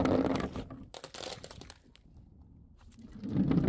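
A batch of small round objects rolling down a wooden ramp with a low rumble, then a quick cluster of sharp cracks as they break on the tiles about a second in. Near the end a second rumble builds as paint-filled balloons roll down the same ramp.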